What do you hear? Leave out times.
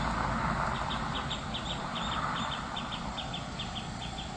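Road noise of a just-passed truck fading away.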